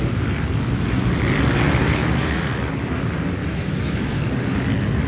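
A field of off-road race motorcycles (enduro dirt bikes) riding past in a continuous stream, many engines revving and overlapping. It swells as a nearer bike passes about two seconds in.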